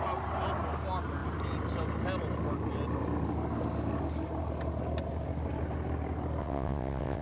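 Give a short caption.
Small Mercury outboard motor running steadily with a low hum, pushing a small boat along through the water.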